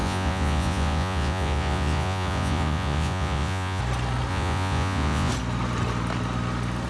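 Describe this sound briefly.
Compact Iseki tractor's engine running steadily while driving a rotary tiller through soil. The engine note shifts a couple of times, with a few sharp clicks.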